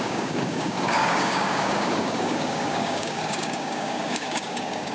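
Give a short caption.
Diesel engine of a 2000 Mack CH612 day cab tractor idling steadily.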